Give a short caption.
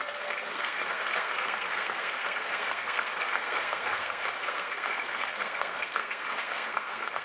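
Audience applauding.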